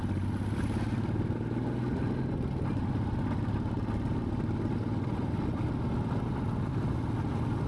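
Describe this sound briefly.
Motorcycle engine running steadily while riding on a mountain road.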